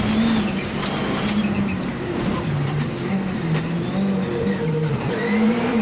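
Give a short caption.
Onboard sound of a rallycross Supercar racing flat out: the engine revs up and down again and again as it accelerates, shifts and lifts through the corners, with a few sharp cracks.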